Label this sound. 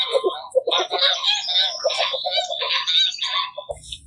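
goose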